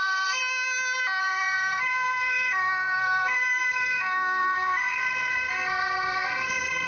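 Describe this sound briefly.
Two-tone emergency sirens of an ambulance and its police motorcycle escort, alternating high and low without a break. The vehicles pass close, with tyres hissing on the wet road.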